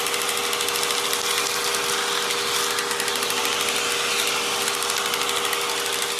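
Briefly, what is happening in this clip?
Vacuum cleaner running over carpet, its motor giving a steady whine over the rush of suction.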